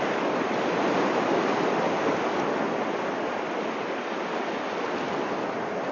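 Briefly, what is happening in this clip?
Ocean surf.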